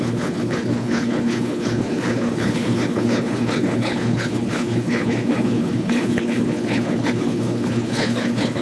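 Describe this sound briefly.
Dog breathing and panting softly with many small irregular wet mouth clicks while its lip is held back, over a steady low hum.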